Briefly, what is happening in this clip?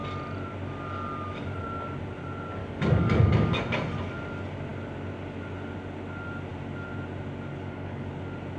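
Two backup alarms on construction machinery beeping at slightly different pitches, with a steady diesel engine rumble underneath.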